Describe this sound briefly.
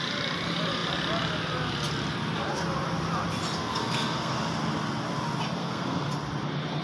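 Busy roadside market noise: a steady hum of traffic and engines running, with people talking.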